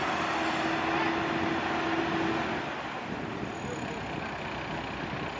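Maxxi Bimo 102L rice combine harvester running: a dense, steady mix of engine and threshing machinery. A steady whine runs through the first half and stops about two and a half seconds in, after which the machine is slightly quieter.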